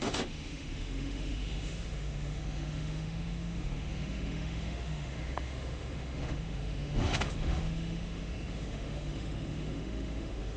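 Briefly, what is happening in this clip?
Car engine and road noise heard from inside the cabin while driving at low speed, a steady low hum. A few brief knocks cut through it, the loudest late on.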